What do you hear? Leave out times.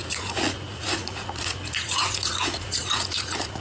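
Person biting and chewing carbonated ice: repeated crisp crunches that come in dense clusters, with quieter chewing between them. Under it runs a steady low hum.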